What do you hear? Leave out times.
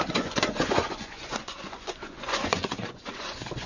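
Packaging crinkling and rustling, with scattered light clicks and knocks of plastic parts being handled, as a new Paramount in-floor cleaning water valve module is unpacked.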